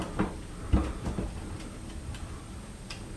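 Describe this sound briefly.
Small metal bolts and hinge hardware clicking and knocking as they are handled and pushed into place by hand.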